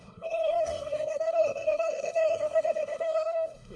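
A man's high, sustained whoop, warbled by a hand patting rapidly over his mouth at about eight beats a second. It lasts about three seconds and stops short of the end.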